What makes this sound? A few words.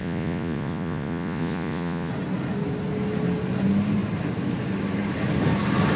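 car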